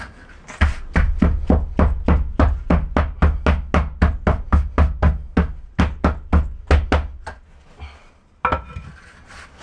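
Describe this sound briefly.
A wooden straightedge and a trowel scraping back and forth across sand-and-cement deck mud while screeding a sloped shower floor around the drain.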